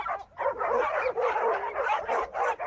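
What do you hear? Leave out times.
A pack of dogs barking in excitement.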